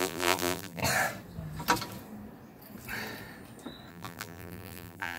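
Scattered light clicks and knocks from a tyre being shifted into place and a trolley jack being handled, with gusts of wind on the microphone and breathy bursts of heavy breathing.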